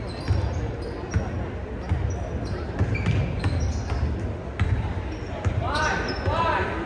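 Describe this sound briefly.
Basketball dribbled on a hardwood gym floor.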